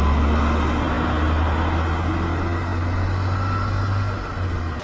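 Sport motorcycle's engine pulling away, its pitch rising, over a heavy steady low rumble. The sound cuts off suddenly near the end.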